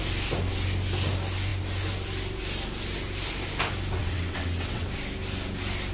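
Handheld whiteboard eraser wiping marker off a whiteboard in quick back-and-forth strokes, a faint swishing about three times a second.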